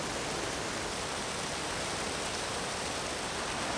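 Water pouring over a concrete spillway into a foaming pool below, a steady rushing that grows louder near the end.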